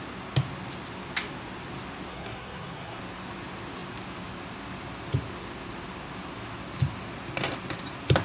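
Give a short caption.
A thin metal prying tool clicking and scraping against a smartphone's frame and its strongly glued battery as the battery is worked loose, in scattered short taps with a few sharper knocks, over a steady background hiss.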